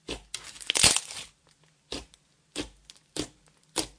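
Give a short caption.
Hands kneading, folding and stretching thick glossy slime: sticky squelches with dense crackling and popping clicks.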